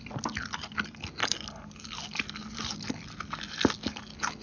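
Close-miked chewing of cheese-seasoned fries and fried chicken, with irregular crisp crunches and many small clicks.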